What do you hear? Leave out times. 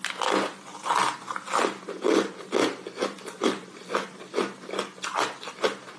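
Hard, crunchy frozen ice being bitten and chewed close to the microphone.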